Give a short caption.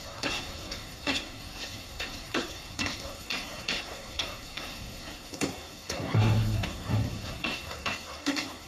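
A spatula stirring and scraping through food frying in oil in a pan, with the oil sizzling underneath.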